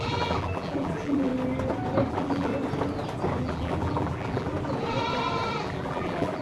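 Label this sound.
bleating animal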